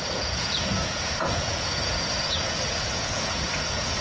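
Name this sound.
rooster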